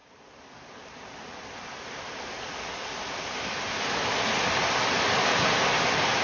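Ocean surf rushing, a steady wash of waves that fades in from silence and swells over about five seconds.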